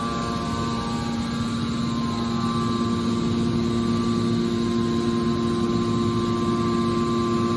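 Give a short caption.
Hydraulic power unit of a steel baler shear running at a standstill: the electric motor and hydraulic pump give a steady hum with a few whining tones over a rushing noise.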